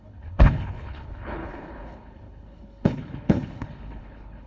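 A large aerial firework shell, a No. 10 core-type warimono, is fired: one very loud, deep boom about half a second in, trailing off into a rumble. About two and a half seconds later come two sharp bangs close together.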